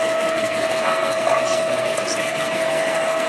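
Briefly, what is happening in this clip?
Milling machine's end mill cutting an adjusting slot into a metal wood-chipper knife. The spindle runs and the cutter chews steadily through the metal, with a constant tone held over the cutting noise.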